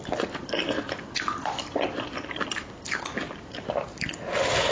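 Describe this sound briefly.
Close-miked chewing and wet mouth sounds of a person eating spicy seafood soft tofu stew with noodles, with many small clicks. Two louder, rushing sounds stand out.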